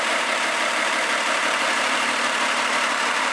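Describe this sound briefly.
Large multi-cylinder diesel engine being started.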